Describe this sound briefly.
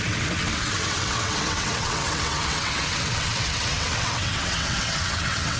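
Water jetting from a handheld shower sprayer onto a dog's wet, thick coat: a steady hiss of spray and splashing.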